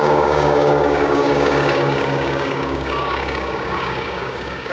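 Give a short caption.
A propeller-driven light airplane flying past.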